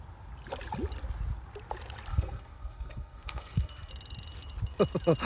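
Water splashing in irregular bursts as a hooked carp thrashes at the surface during the fight, over a low rumble.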